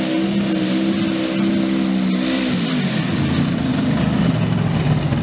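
Supercharged engine of a super modified 2wd pulling truck held at high revs: a steady engine note with a thin high whine over it. About three seconds in, the note drops to a lower, rougher throb.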